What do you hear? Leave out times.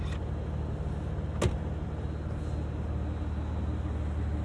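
Aston Martin V12 Vantage S's naturally aspirated V12 idling steadily.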